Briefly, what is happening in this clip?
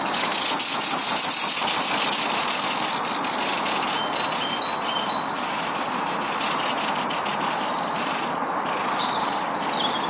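Birds singing over a steady background hiss.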